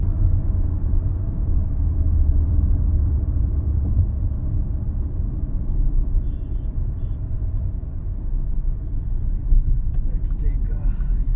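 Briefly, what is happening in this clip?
Hyundai Alcazar SUV cruising on a highway, heard from inside the cabin: a steady low rumble of engine and road noise.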